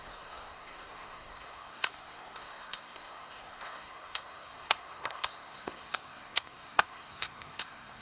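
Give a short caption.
A mason's trowel clinking and tapping against stone and the mortar bucket while mortar is laid on a stone wall.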